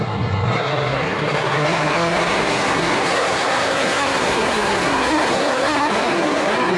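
Pro Mod drag racing cars running at full throttle down the drag strip. The engine noise jumps much louder about half a second in and then holds steady, with the engine note sliding down and back up midway.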